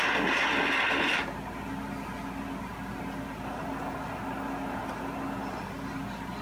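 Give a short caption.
Ultrasound machine's Doppler audio of blood flow in a young Doberman's heart: a rough whooshing, rasping noise that pulses with each heartbeat, from a dog with a grade 5/6 murmur caused by a patent ductus arteriosus.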